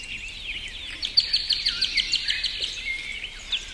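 Several songbirds singing and chirping in spring countryside, with a fast run of repeated high notes lasting about a second, starting about a second in.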